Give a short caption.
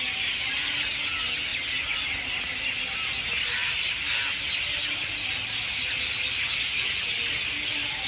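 Dense, steady high-pitched chorus from the surrounding trees, with faint lower tones drifting in and out.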